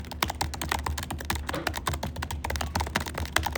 Sound effects > Human sounds and actions
Recording of person typing email on Apple MacBook Air in quiet university lounge. Recorded September 2, 2025.